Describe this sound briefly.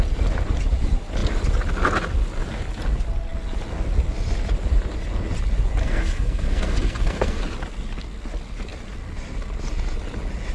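Wind buffeting an action camera's microphone during a fast mountain-bike descent, with the tyres running over a dirt and gravel trail and frequent knocks and rattles from the bike over rough ground.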